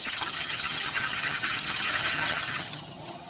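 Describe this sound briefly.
Rice-flour-battered shrimp fritter deep-frying in a wide pan of hot oil: a dense, crackling sizzle that grows louder.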